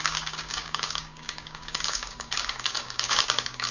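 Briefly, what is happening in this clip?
A baseball card pack's wrapper being peeled and torn open by hand: an irregular run of small crackles and crinkles.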